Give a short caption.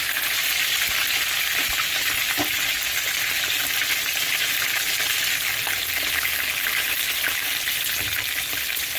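Whole snapper, fried golden brown, sizzling and crackling steadily in hot oil in a frying pan.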